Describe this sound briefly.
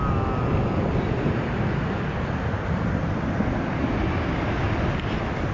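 Sea surf breaking and washing up a pebble beach in a continuous, slowly swelling rush, with wind buffeting the microphone.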